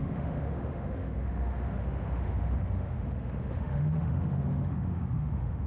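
Outdoor street ambience: a steady low rumble of traffic, swelling slightly about three and a half seconds in.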